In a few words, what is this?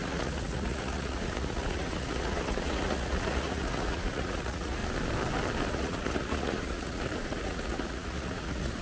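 rain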